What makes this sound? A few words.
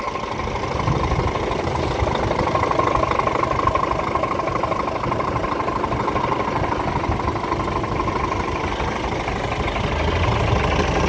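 truck engine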